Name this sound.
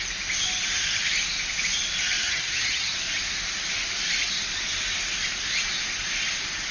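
river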